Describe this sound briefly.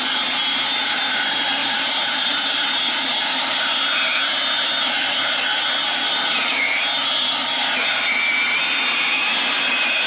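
EGO cordless battery leaf blower running steadily at full power: a constant rush of air with a high motor whine, blasting loose debris out of a crack in a concrete driveway.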